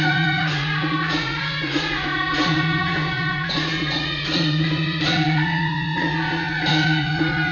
中壢永福宮, Zhongli Dist., Taoyuan City - Din TaoßLeader of the parade
Din TaoßLeader of the parade, Traffic sound, In the square of the temple
中壢區, 桃園市, 臺灣, 10 August 2017